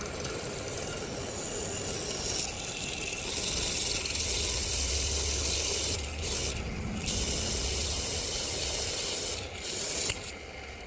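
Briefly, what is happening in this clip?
Pillar drill running with an HSS hole-cutter bit boring through thick steel flat bar.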